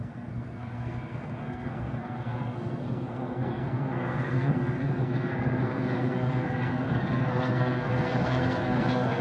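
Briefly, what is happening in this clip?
Racing hydroplane engines running steadily out on the course.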